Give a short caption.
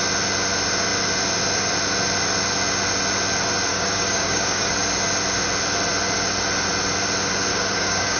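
A CNC router's vacuum hold-down pump running steadily: an even hiss with a constant hum of several steady tones that does not change.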